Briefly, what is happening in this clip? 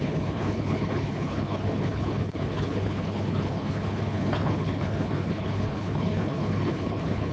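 Indesit IDC8T3 8 kg condenser tumble dryer running mid-cycle with a steady low hum and a few faint clicks.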